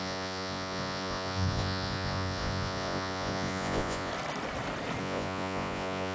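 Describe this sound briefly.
Water rushing and gurgling off the bow and wake of a small electric boat as it comes close, slowly growing louder.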